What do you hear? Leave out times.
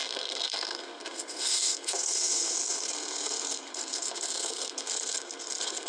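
Crinkling and rustling of a plastic mixing cup and gloved hands as epoxy is stirred and popcorn kernels are added and mixed in, with scattered small clicks.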